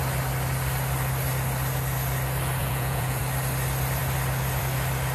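Hydrogen-fuel burner flame running steadily from a brass nozzle: an even rushing hiss with a strong steady low hum underneath.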